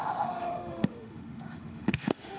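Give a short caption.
Fireworks display: a rapid, irregular series of sharp bangs and cracks from shells bursting, with no long gap between them.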